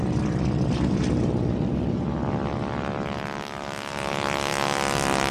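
A steady mechanical drone with a rapid flutter, like a motor driving a propeller. It dips briefly about three and a half seconds in, then rises in pitch and grows louder toward the end.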